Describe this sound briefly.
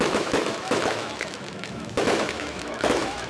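Aerial fireworks shells bursting in quick succession.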